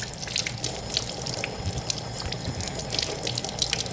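Tap water running over hands being washed, fairly faint, with many small splashes and drips as the fingers are rubbed under the stream.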